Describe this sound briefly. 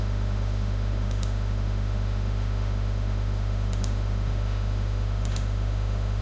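Computer mouse clicks.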